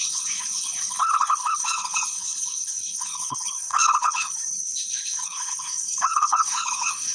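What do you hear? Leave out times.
Zebra dove (perkutut) cooing.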